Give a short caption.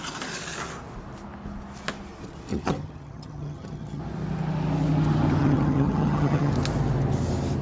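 A hard plastic RV roof vent cover being unfastened and tipped back by hand: scattered clicks, knocks and clinks from its metal mounting brackets and plastic shell.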